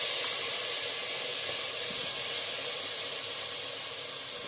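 Steady sizzling hiss as washed, wet raw jackfruit pieces sit in a hot pressure cooker on the stove, slowly fading.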